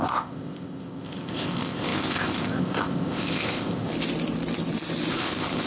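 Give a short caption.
Clear plastic bag crinkling and rustling as a folding knife is worked out of it, after a few sharp knocks and taps from a cardboard knife box being opened.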